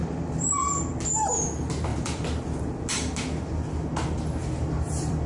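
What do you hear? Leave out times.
A small dog whimpering.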